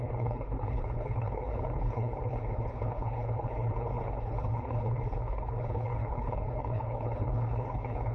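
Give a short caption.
Steady rumble of wind and road vibration picked up by a handlebar-mounted GoPro Hero 4 on a moving bicycle, riding over wet pavement.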